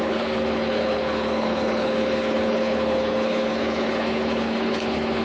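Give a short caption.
Excavator diesel engine running at a steady speed, a constant hum that holds its pitch throughout.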